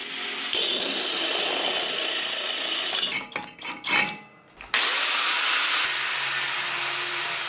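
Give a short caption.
Angle grinder cutting through the steel handle collar of an empty refrigerant cylinder: long stretches of steady, high grinding, with brief breaks between cuts.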